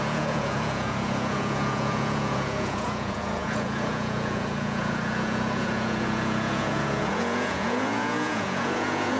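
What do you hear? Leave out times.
Vehicle engine running steadily while driving over rough ground.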